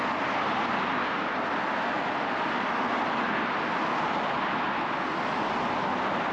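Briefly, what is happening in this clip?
Steady road traffic.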